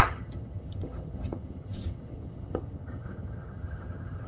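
A large coin scraping the coating off a scratch-off lottery ticket. There is one sharp, loud scrape right at the start, then a few lighter scratches and ticks, over the steady hum of an air conditioner.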